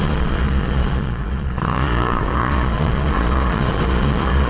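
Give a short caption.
Yamaha YZ450F four-stroke single-cylinder dirt bike engine being ridden hard, revving up and backing off again and again through the gears.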